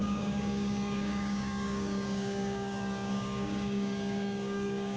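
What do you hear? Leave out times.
Woodmaster 725 planer with a helical cutterhead running with a steady hum.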